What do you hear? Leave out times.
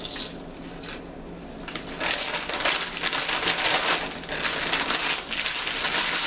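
Close-up crunching of potato chips being bitten and chewed.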